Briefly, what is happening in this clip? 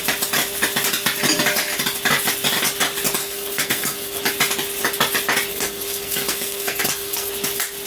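High-voltage arcs from a microwave oven transformer crackling and sizzling through a plasma TV panel.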